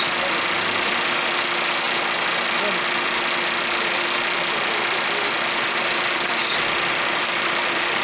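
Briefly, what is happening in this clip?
Steady drone of an idling heavy truck engine, likely the fire ladder truck, over street noise.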